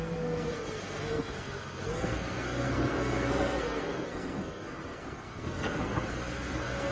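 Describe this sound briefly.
Wheel loader's diesel engine running and revving up and down again and again as it works.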